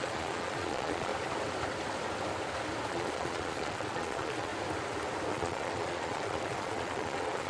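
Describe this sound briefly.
Water from a stone fountain's seven spouts splashing steadily into its trough, a loud, even rush.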